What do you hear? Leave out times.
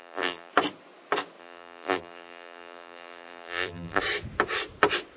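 Chef's knife chopping vegetables on a wooden cutting board.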